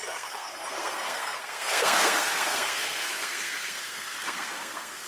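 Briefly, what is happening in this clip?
Sea waves on a shore.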